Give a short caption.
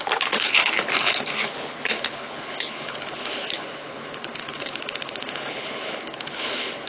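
Small screw hardware being handled and fitted by hand.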